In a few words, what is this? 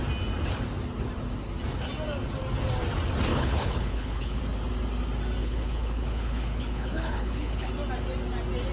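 bus engine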